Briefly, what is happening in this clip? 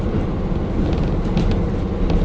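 Inside a KiHa 40 diesel railcar: its diesel engine drones steadily, with scattered light clicks and rattles from the car.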